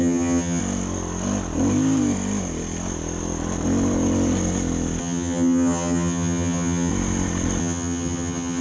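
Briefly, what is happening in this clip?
Dirt bike engine close to the microphone, its revs rising and falling as the throttle opens and closes.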